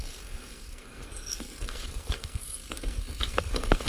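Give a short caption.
Mountain bike riding over dirt singletrack, recorded on a helmet camera: a steady rumble of wind on the microphone and tyres rolling on dirt, with scattered knocks and rattles as the bike goes over bumps.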